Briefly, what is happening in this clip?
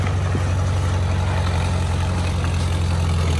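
Heavy diesel engine of earth-moving machinery running steadily.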